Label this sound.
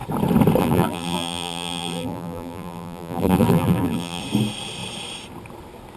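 scuba regulator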